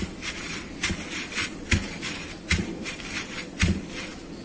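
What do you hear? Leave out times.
Fingers pressing and rolling a fish finger in a plate of dry breadcrumbs: faint crunching and rustling with a few soft knocks.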